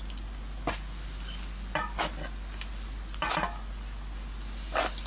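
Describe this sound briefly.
Hands mixing flour and water into bread dough on a large metal tray: a few short, separate wet scrunches and light taps against the metal.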